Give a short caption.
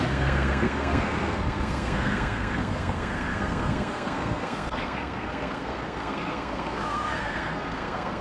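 Heavy truck's diesel engine running as it hauls a large boat on a low-loader trailer.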